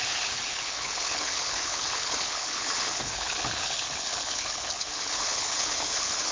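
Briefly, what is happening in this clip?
Marinated chicken pieces frying in hot oil in a pan: a steady sizzle.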